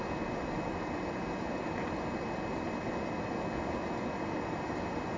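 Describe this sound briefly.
Steady engine and road drone heard from inside a vehicle's cab as it crawls and idles in slow traffic on a snowy road.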